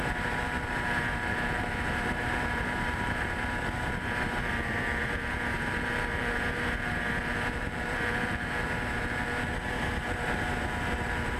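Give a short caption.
Polaris snowmobile engine running steadily under way along a trail.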